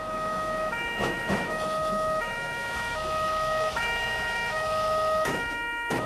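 Two-tone emergency-vehicle siren wailing, alternating between a high and a low pitch, over the noise of the car. Near the end come two sharp thumps, likely from the car's door as someone climbs out.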